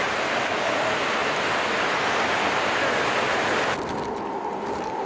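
Hurricane-force wind driving rain and spray over choppy harbour water: a loud, steady rush of noise. It changes abruptly about three and a half seconds in to a duller, lower wind noise.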